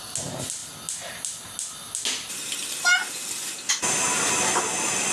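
A run of sharp clicks, then from about four seconds in a steady sizzle: hot oil and protein pancake batter frying in a non-stick pan on a gas hob.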